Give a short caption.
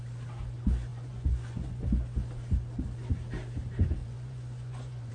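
Dog panting quickly.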